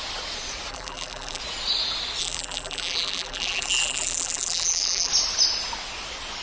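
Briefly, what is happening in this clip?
Birds singing.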